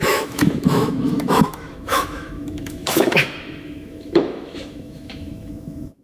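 Gym weights and equipment clanking, with a string of sharp knocks and a few short breaths over a steady low hum. It cuts off abruptly near the end.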